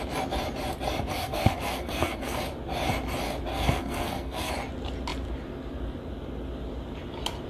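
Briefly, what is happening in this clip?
Coarse Venev diamond sharpening stone rubbed in quick back-and-forth strokes along a steel knife edge, a gritty rasping with a couple of short pauses.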